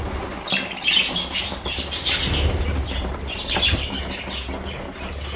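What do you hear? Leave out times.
A flock of budgerigars chirping and chattering in busy spells that swell and ease, over steady pecking and rustling as they eat seed mix from trays.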